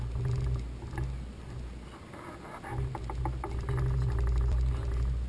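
Low rumble of a radio-controlled model boat under way, heard through a GoPro in its waterproof case on the deck, swelling twice, with light ticks of water against the hull a few seconds in.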